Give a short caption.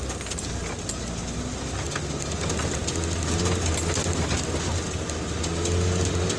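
Off-road vehicle's engine running steadily as it crawls along a rough dirt track, heard from inside the cabin, a deep drone with a faint wavering whine above it and a few light knocks.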